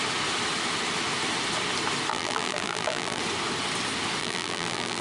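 Hurricane wind and rain: a steady rush of wind-driven rain and tree leaves thrashing in the gusts. About halfway through comes a quick run of five sharp ticks.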